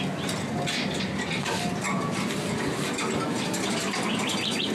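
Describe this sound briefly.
Domestic pigeons moving about in wire cages: scattered wing flaps, scuffles and clicks, with a few short runs of high chirps.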